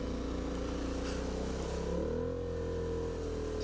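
ATV engine running under load while riding, in high range, its pitch rising a little about two seconds in.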